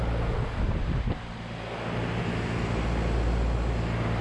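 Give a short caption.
Heat pump outdoor units running in heat mode on a freezing morning.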